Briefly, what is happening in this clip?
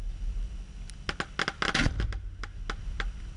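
Fireworks display.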